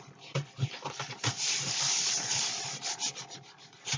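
Hands handling paper on a tabletop: a few rustles and light knocks, then a steady paper-on-paper rubbing for about two seconds in the middle as a sheet is smoothed flat by hand, and lighter scraping ticks toward the end.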